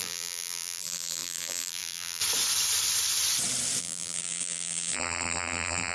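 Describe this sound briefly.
Masala-marinated chicken drumsticks shallow-frying in hot oil in a pan.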